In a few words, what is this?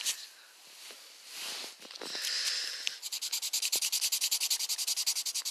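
colored pencil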